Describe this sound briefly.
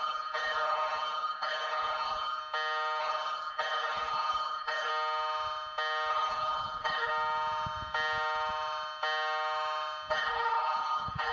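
Level crossing warning bell ringing.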